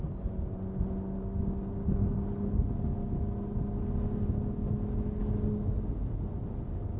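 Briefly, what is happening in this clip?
2013 Ferrari 458 Spider's naturally aspirated 4.5-litre V8 with sport exhaust, heard from the driver's seat over wind and road noise.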